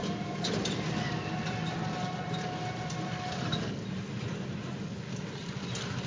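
Ride noise of a battery e-rickshaw on a rough, broken road: a steady low rumble with frequent small rattles and knocks from the open frame, and a steady whine that stops about four seconds in.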